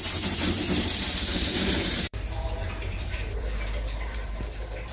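Sandpaper rubbing on a steel gate sheet to take off spots of rust, a loud steady rasping that cuts off abruptly a little over two seconds in. After it, a much quieter faint noise.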